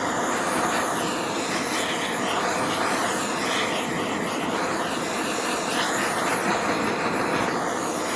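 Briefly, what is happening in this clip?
Handheld gas torch burning with a steady, loud hiss.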